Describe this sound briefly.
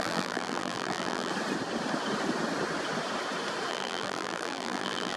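Steady rushing hiss of river water flowing over a shallow riverbed.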